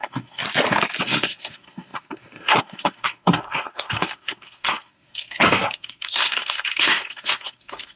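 Plastic shrink wrap tearing and crinkling as a sealed trading-card box is unwrapped and opened, with irregular rustles and sharp crackles throughout.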